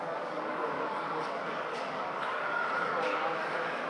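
Indistinct overlapping voices and calls of children and adults filling an indoor ice rink, with a few light clacks from hockey sticks and skates on the ice.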